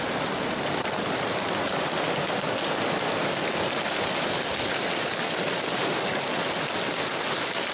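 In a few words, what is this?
rain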